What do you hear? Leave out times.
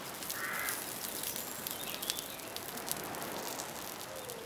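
Wood fire crackling under fish frying in coconut oil in a clay pan, a steady hiss dotted with small pops.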